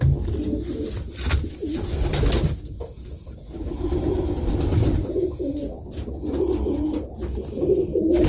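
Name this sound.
pigeon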